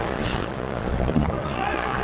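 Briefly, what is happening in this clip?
Ice hockey play heard from a player's body-mounted camera: skate blades scraping and carving the ice and sticks and puck clacking, as many short knocks over a steady rushing noise.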